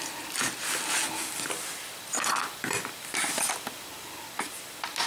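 Light metallic clicks and taps at irregular intervals as the small parts of a disassembled pin-tumbler padlock (pins, springs, plug) are handled with tools.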